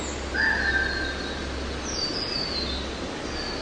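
Birdsong over a steady background hiss and low hum: a clear whistled note about half a second in, then a run of high notes stepping downward around two seconds in, with high notes returning near the end.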